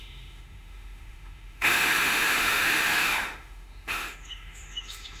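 Hand blender's chopper attachment pulsed once for about a second and a half, its motor running and the blades whirring through biscuit crumbs and melted butter. A shorter burst follows about a second later.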